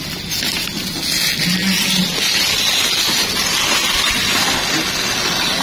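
Mealworms poured out of a plastic bag onto a plastic tray: the bag crinkles and the larvae patter onto the tray in several hissy spells.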